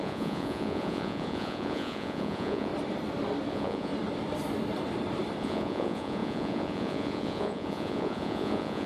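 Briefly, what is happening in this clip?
Wagons of a loaded container freight train rolling past close by: a steady, loud rumble of steel wheels on rail with occasional clicks.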